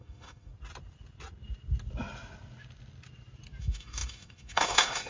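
Scattered light clicks and clinks of small objects being handled, with a couple of low thumps and a louder half-second burst of noise about four and a half seconds in.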